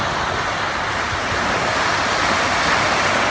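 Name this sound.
sea waves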